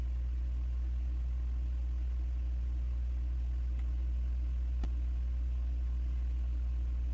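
A steady low hum, loud and unchanging, with a couple of faint clicks partway through.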